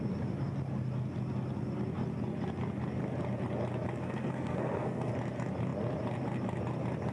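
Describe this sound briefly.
Drag-racing car's engine revving hard through a tyre-smoking burnout.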